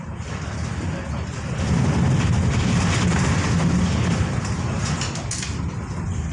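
Steady low rumble of the expedition ship's hull pushing through pack ice, swelling about one and a half seconds in, with indistinct voices of people on deck.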